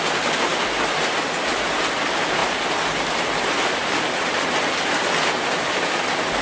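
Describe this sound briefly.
Steady rain falling, a continuous even hiss.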